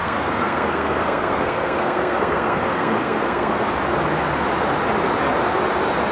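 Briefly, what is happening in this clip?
Boeing 787 Dreamliner taxiing onto the runway with its engines at idle, heard from a distance as a steady rushing hiss.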